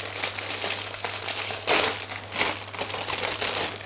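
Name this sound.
plastic bag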